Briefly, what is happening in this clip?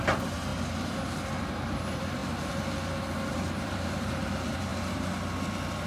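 Hyundai 220 crawler excavator's diesel engine running steadily, with scattered metal clanks and knocks from the machine at work.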